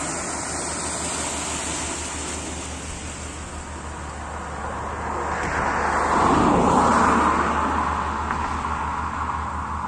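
Motor barge passing below: a low steady engine drone under the rush of water along the hull. The rushing swells louder for a few seconds around the middle.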